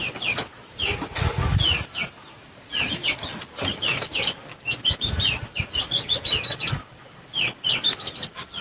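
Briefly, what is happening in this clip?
Small birds chirping over and over, many short high chirps that fall in pitch, with a few dull thumps.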